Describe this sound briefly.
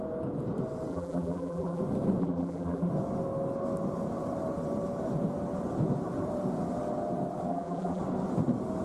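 Inside a Keisei electric commuter train under way: a steady rumble of wheels on rails, with the traction motor whine climbing slowly in pitch as the train picks up speed.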